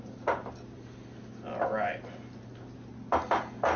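Spatula knocking and scraping against a glass mixing bowl while thick cake batter is stirred: one sharp clink about half a second in, then three quick clinks near the end.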